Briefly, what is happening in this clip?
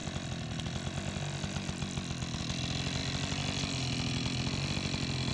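Husqvarna 576 XP two-stroke chainsaw running steadily at an even speed.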